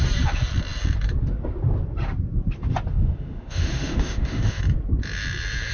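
Fishing reel ratcheting in bursts of a second or so, with short gaps, as a hooked fish is played on a bent boat rod, over a low rumble.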